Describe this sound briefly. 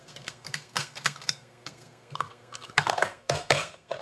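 Irregular clicks, knocks and clatter of vegetable prep: a plastic dicer's lid pressed down to push a carrot through its grid of blades, and a knife cutting a peeled potato on a plastic cutting board.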